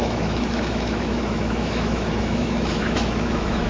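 Steady low hum of a quiet room while a table knife slowly cuts through a chocolate, caramel and pecan candy egg on a paper plate, with a faint click about three seconds in.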